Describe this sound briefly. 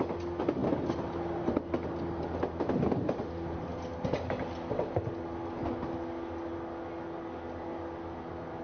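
JNR 185 series EMU running at speed, heard at the gangway between cars. Its MT54 traction motors give a steady whine that sinks slightly in pitch.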